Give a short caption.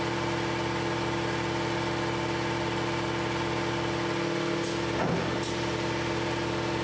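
Steady drone of shop machinery running.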